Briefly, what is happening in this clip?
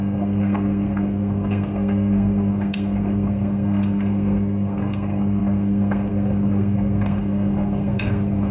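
Midea front-loading washing machine tumbling a load of laundry.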